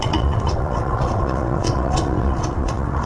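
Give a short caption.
Scattered light metallic clicks and clinks from handling metal parts at a car's bare wheel hub.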